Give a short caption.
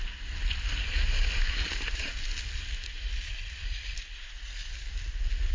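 Wind buffeting the action camera's microphone during a run down a snowy slope, a steady low rumble.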